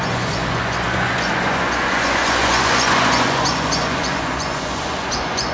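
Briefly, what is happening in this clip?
Street ambience.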